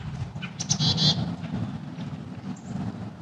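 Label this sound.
bird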